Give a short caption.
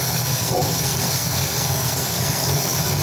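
1989 Jeep Wrangler's carbureted 4.2-litre straight-six idling steadily just after a cold start, on the choke. The owner thinks the electric choke holds the choke plate too far closed, making the engine run rich.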